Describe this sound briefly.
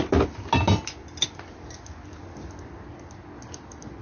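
Small metal and plastic gear clinking and knocking irregularly as it is handled and packed into a plastic tub.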